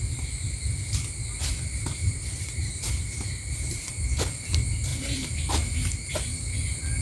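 Steady high-pitched chorus of insects in woodland, with scattered faint clicks and a sharper click near the end.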